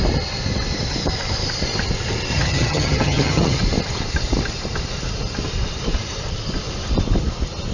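Double-headed narrow-gauge steam train, led by the Hunslet locomotive Linda, running past and drawing away. Its wheels click irregularly over the rail joints and points over a steady low rumble.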